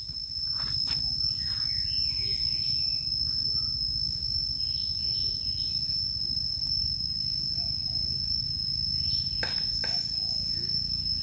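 A steady, high-pitched insect drone over a low background rumble, with a few faint clicks, two of them about nine and a half seconds in.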